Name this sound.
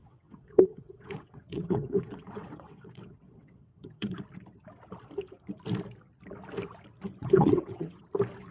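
boat hull waves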